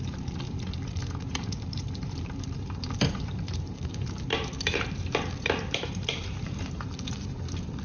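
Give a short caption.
Apple fritter batter frying in a small pan of hot oil, a steady sizzle.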